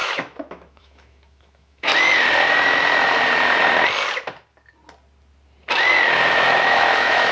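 Milwaukee M18 Super Sawzall reciprocating saw cutting through a thick wooden block in straight-cut mode with orbital action off. A cut ends about half a second in, a full cut of about two seconds fills the middle, and a third cut starts near the end. Each cut is a steady high motor whine over the rasp of the blade in the wood, with short pauses between cuts.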